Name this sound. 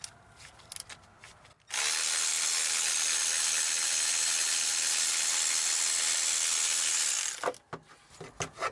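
cordless ratchet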